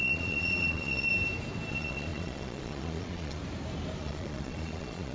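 Steady low rumble of city street traffic, with one high, steady squeal that starts just after the beginning and lasts about two seconds.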